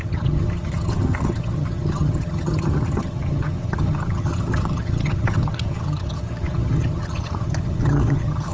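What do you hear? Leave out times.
British Shorthair cat eating wet food from a stainless steel bowl: faint, irregular wet chewing clicks and smacks, with a few louder ones.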